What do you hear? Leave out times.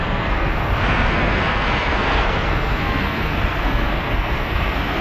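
Seljalandsfoss waterfall crashing down at close range: a loud, steady rush of falling water with a deep rumble.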